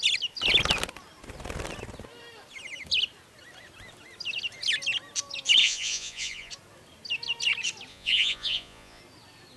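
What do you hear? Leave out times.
Flock of budgerigars chattering in repeated short bursts of high chirps and warbles, with a few broader whooshing flutters of wings among them.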